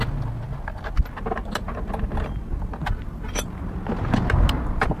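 Irregular metal clicks and clinks of a hand wrench and loosened bolts as the bolts holding a scooter's CVT cover are undone, over a low steady rumble.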